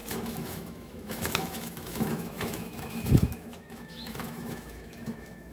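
Wire birdcage clinking and rattling as a hand reaches in among cockatiels, with wings flapping. A dull thump about three and a half seconds in is the loudest sound.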